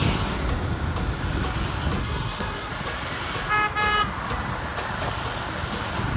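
Steady low road and traffic rumble while travelling along a busy highway. About three and a half seconds in, a vehicle horn gives two short toots in quick succession.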